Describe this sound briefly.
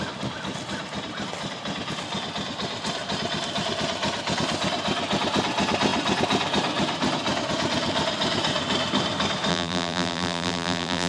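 Arctic Cat 650 TRV ATV engine idling steadily.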